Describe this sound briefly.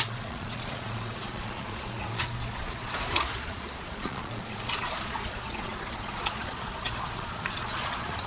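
Water trickling and running through the mouth of a culvert being cleared of a beaver-dam clog, with scattered sharp splashes and knocks as a wooden-handled tool and boots work the debris in the water.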